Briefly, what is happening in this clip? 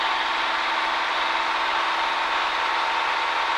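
Cessna 140A's four-cylinder piston engine and propeller droning steadily in flight, heard from inside the cockpit: an even, unchanging hum.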